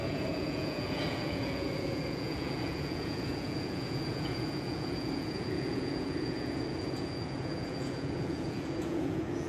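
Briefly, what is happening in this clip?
A Moskva-2020 (81-775/776/777) metro train running into the station and braking to a stop, with a steady rumble of wheels on rail.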